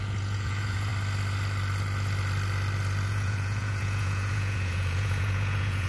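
Fiat 480 tractor's three-cylinder diesel engine running steadily under load while pulling a plough through dry soil.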